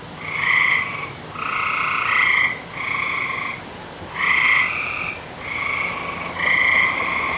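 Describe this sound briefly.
Frogs calling in chorus at night.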